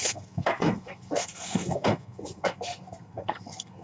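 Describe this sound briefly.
A small cardboard box being opened and handled by hand on a table: scattered knocks, taps and scrapes.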